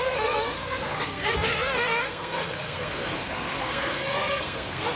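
Several nitro RC off-road buggies racing, their small glow-fuel engines buzzing at a high pitch that rises and falls as they throttle on and off around the track, with a louder burst about one and a half seconds in.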